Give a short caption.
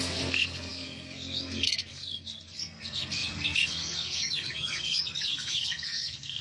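A group of captive black-collared starlings calling without pause, a dense chatter of chirps and harsh squawks.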